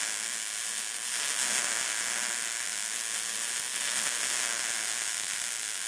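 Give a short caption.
Wire-feed welder's arc crackling and sizzling steadily as one continuous bead is run.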